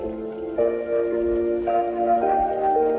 Soundscapes > Nature
Public alarm for midday in Magome, Japan. 17/1/25
publicaddress, alarm, Japanese, Town, midday, middayalarm, alert